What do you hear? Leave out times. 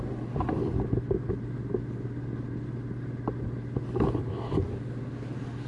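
A person moving about and bending down.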